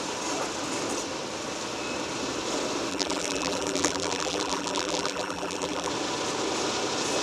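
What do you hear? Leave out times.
Liebherr R 980 demolition excavator at work: engine and hydraulics running steadily under dense working noise, with thin high squeals coming and going.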